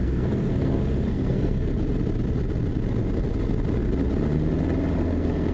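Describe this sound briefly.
1946 Piper J-3 Cub's engine and propeller running steadily, heard close up from the cockpit, with small shifts in pitch.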